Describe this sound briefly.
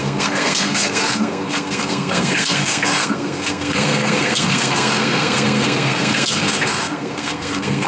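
Rotary pouch packing machine running: a continuous mechanical clatter of clicks and rattles repeating in a regular cycle as the carousel indexes and its grippers open and close.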